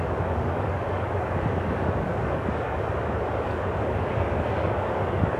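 Freight train's double-stack container cars rolling past, a steady, even rumble of wheels on rail heard from across a field.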